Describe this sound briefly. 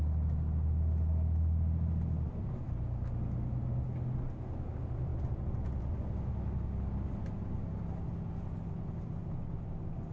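Scania N94UB OmniCity bus's diesel engine droning deeply while it drives, heard inside the passenger cabin.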